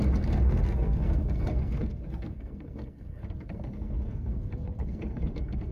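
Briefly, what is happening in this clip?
Low rumble of a slow vehicle rolling along a rough unpaved path.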